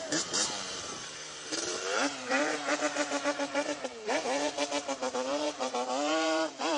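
Yamaha Banshee 350's twin-cylinder two-stroke engine revving hard as the quad is ridden through mud. The revs sweep up three times and are held high between, with choppy on-off throttle in the middle.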